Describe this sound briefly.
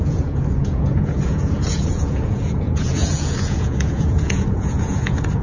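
Paper strips being handled and laid on a fabric surface: faint rustling with a few light taps and clicks, over a low steady hum.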